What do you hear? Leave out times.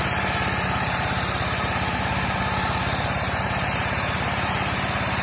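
Engine of a two-wheel hand tractor converted into a land-clearing brush mower, running steadily as it is driven through undergrowth.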